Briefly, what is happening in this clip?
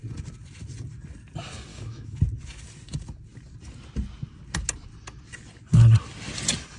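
Scattered light clicks and knocks of gloved hands and small metal parts being handled at a car's brake pedal bracket under the dashboard.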